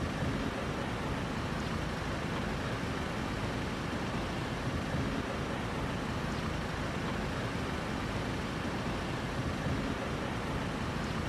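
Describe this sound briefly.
Steady city street traffic noise: a constant low rumble of vehicles, with no single event standing out.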